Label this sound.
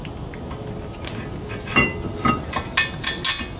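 brake caliper bracket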